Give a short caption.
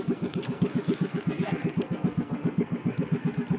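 Small inboard engine of a wooden outrigger fishing boat running steadily with an even, rapid beat.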